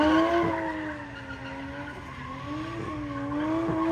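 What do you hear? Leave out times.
Gymkhana car's engine revving hard.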